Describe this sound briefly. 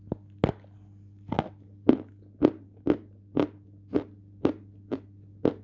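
Biting and chewing a lump of natural edible chalk, Sevryukovsky chalk from Belaya Gora.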